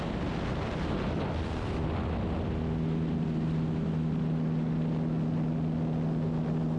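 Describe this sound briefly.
Loud, steady wind rushing over the microphone during a skydive.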